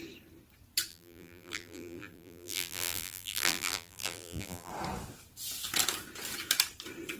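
A person chewing food close to the microphone: irregular soft clicks and smacks of the mouth, with small pauses.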